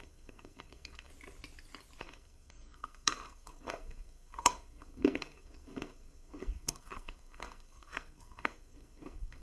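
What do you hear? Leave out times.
Close-up chewing and crunching of a piece of edible clay.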